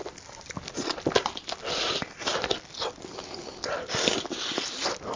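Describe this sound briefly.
A person biting and chewing spicy lamb trotters: irregular crunching and chewing sounds with sharp clicks.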